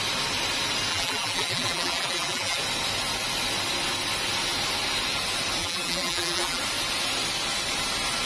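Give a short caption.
Large band sawmill running steadily while ripping a teak log into a slab.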